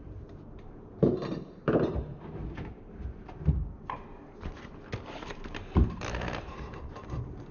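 Irregular metal clanks, knocks and scrapes as brass sink drain piping and a handheld drum drain auger are handled, with two sharp knocks standing out about a second and a half and one and a half seconds in.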